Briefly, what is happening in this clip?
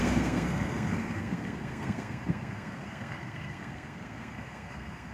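Loaded container flat wagons of a freight train rolling past close by, a loud, dense rumble of steel wheels on the rails.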